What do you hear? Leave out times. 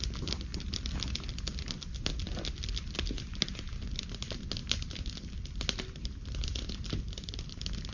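Dry crackling with many sharp snaps from a wood campfire, mixed with rustling in dry leaf litter close by, over a steady low rumble.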